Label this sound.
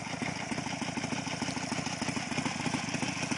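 motorcycle engine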